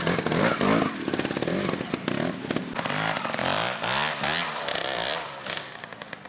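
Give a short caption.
Trials motorcycle engines revving and blipping hard as riders work over a rough section.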